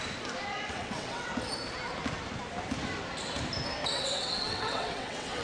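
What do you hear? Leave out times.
Gym crowd talking and calling out during a basketball game, with a basketball bouncing on the hardwood floor and short high squeaks of players' shoes on the court.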